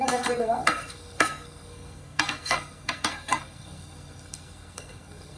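A spoon stirring and knocking in a pressure cooker as food sizzles in it. A handful of sharp clacks come between about one and a half and three and a half seconds in, then a steady low sizzle.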